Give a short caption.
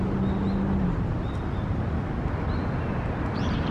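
Birds chirping in short, high calls scattered throughout, over a steady background noise.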